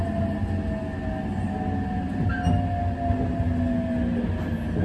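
A 287 series electric express train running, heard from inside the carriage: a steady low rumble with a thin whine that slowly falls in pitch.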